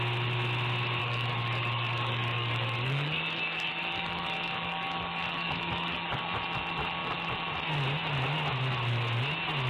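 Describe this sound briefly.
RC swamp buggy's electric drive running: a 3900 kv brushless inrunner motor on a 4S LiPo, geared 3.6:1 to a 9x9 propeller, giving a steady drone.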